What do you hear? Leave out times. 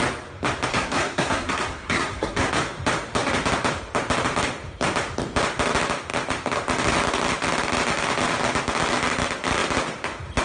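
A long string of firecrackers going off on the ground.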